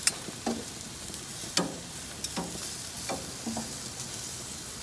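Steak and chicken sizzling steadily on a barbecue grill, with metal tongs clinking sharply against the grate and meat about six times as the pieces are turned.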